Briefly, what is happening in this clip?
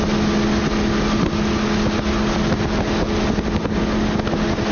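300 hp Mercury outboard on a bass boat running hard at high throttle, a steady high drone with wind rushing over the microphone.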